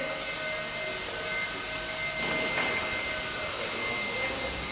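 Steady machinery noise: a constant high whine over a hiss, from equipment running on a building site.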